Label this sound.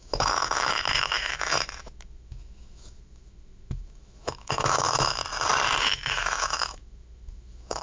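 sand crunching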